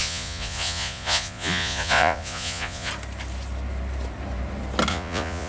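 Paper and craft materials being handled: scattered rustles, scrapes and light clicks over a steady low rumble.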